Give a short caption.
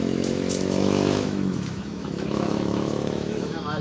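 A motorcycle engine runs steadily.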